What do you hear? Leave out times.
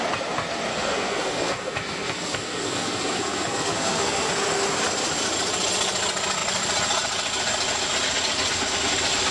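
Railway passenger coaches rumbling and clattering past on the track.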